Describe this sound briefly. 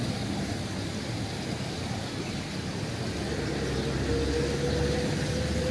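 Steady background noise of road vehicles.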